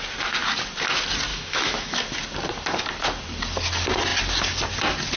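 Paper booklet pages rustling and flicking as they are turned by hand, with scattered light clicks and taps of handling.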